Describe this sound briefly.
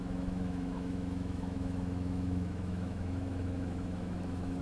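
Steady low mechanical hum from a running motor.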